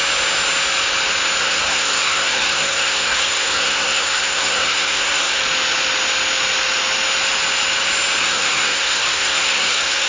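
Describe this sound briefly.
A few light clicks.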